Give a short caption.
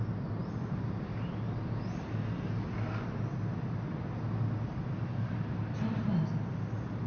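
Electric 1/10-scale RC touring car lapping a carpet track: its high motor and gear whine rises in pitch along each straight and falls away into the corners, several times over, above a steady low hum.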